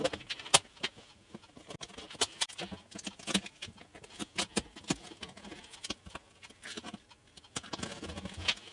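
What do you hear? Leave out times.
Masking tape being torn off in short strips and pressed down by hand: irregular small crackles and clicks throughout, with a few louder ones.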